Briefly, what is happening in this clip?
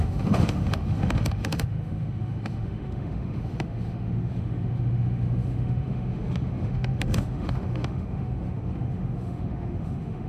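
Inside a moving city bus: the engine runs with a steady low hum, while the body rattles and knocks over bumps, louder in stretches.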